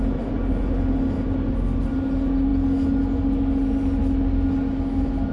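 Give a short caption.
A vehicle running steadily, a constant humming tone over low rumbling noise.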